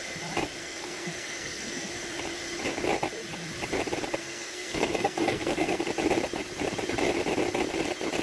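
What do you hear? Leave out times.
Electric hand mixer running steadily, its beaters whisking eggs in a bowl, with a constant motor hum and a dense rattle of the beaters against the bowl.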